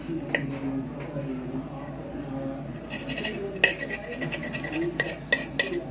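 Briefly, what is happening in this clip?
A metal spoon clinking and scraping against a wok (kadai) as a lump of ghee is pushed around to melt, with a scattering of sharp clinks.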